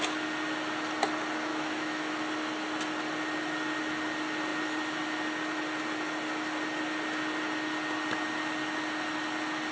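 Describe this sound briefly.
Electrolux Ultralux vacuum cleaner running with a steady hum and a faint high whistle, with a few small clicks along the way.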